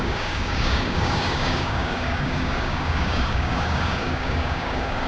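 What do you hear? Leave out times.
Metro train running at speed, heard from inside the passenger car.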